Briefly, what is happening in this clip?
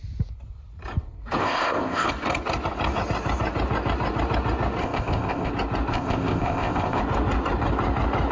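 1952 John Deere 60's big 5.3-litre two-cylinder engine starting: a few knocks.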